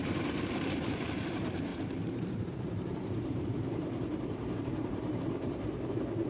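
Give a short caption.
Sonny's tunnel car wash heard from inside the car: cloth brushes rubbing over the windows and body while water sprays onto the glass, a steady dense wash of noise.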